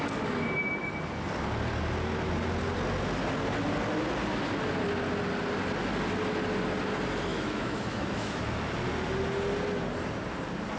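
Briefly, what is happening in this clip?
Heavy diesel engines of mine loaders and a lorry running and revving, their pitch rising and falling, echoing in a rock tunnel.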